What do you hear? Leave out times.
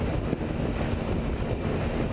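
2011 Triumph Speed Triple's 1050 cc inline-three engine running at a steady cruise, with wind rushing over the microphone.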